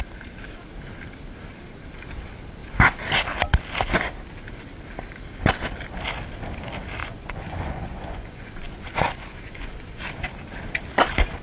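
Footsteps on loose scree and rock: a handful of sharp, irregular footfalls with crunches and scrapes of stone, the loudest about three and a half seconds in, with quiet between them.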